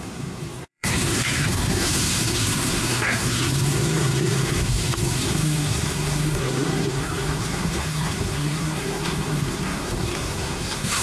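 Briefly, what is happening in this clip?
Char koay teow noodles sizzling hard in a large wok, with a metal spatula scraping and clicking against the wok as they are stir-fried.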